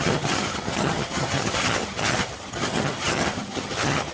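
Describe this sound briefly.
Large woven polypropylene bulk bag and its plastic liner rustling and crinkling as they are handled and opened out, a dense run of irregular crackles.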